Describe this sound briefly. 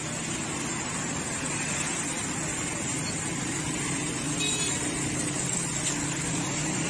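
Busy street traffic.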